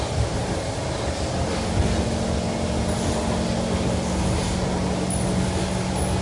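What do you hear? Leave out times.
Kawasaki Kinki Sharyo C151 metro train running on the track, heard from inside the car: a steady rumble of wheels and running gear with a hum of motor tones.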